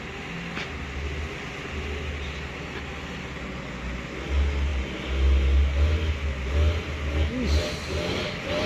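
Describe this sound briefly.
Diesel engine of a Hino truck labouring as it climbs a rutted, muddy dirt track.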